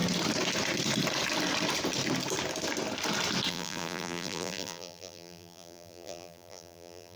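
Thick blended fruit pulp being poured from a metal bowl into a pot of liquid syrup, splashing and gurgling with a rapid crackle, ending about five seconds in.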